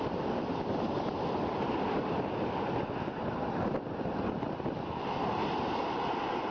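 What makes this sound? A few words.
wind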